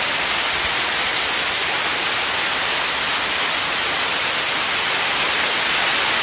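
Waterfall close by, water falling down a rock face and splashing onto rocks in a steady, unbroken rush.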